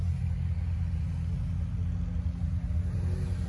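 Several sports car engines, among them air-cooled Porsche 911s, running at low revs as a line of cars rolls slowly past, making a steady deep rumble.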